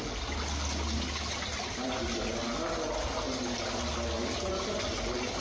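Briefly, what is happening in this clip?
Water trickling and gurgling steadily, with a few low rumbles underneath.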